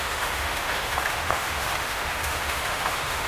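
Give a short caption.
Steady rain falling through leafy woodland: an even patter of drops on the leaves, with many single drops ticking sharply now and then.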